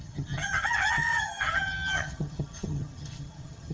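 A rooster crowing once, a single call of about a second and a half that starts about half a second in.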